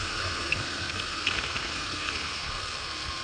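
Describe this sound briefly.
Honda Super Cub's small single-cylinder four-stroke engine pulling away.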